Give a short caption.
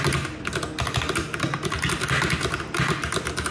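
Keychron K6 mechanical keyboard with Gateron Brown tactile switches being typed on fast and steadily, a run of key clacks broken by a few short pauses.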